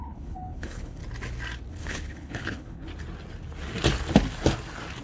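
Rustling and clattering as packaging and small die-cast toy cars are handled, with a cluster of sharp knocks about three and a half seconds in.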